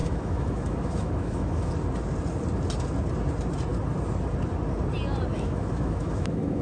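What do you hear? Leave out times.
Steady low cabin noise of a jet airliner in flight, even throughout, with faint voices in the cabin and a few small clicks.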